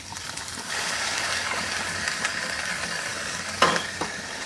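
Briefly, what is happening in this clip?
A cordless drill burning inside a microwave oven.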